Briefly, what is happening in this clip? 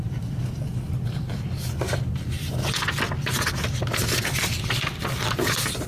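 Paper rustling as a printed paper leaflet is flipped and handled against a leather notebook.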